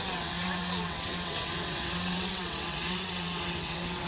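Chainsaw running steadily at high revs while carving wood, its higher tones wavering slightly as it cuts.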